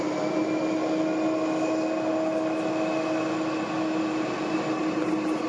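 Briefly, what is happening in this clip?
Jet airliner engines running with a loud rumble.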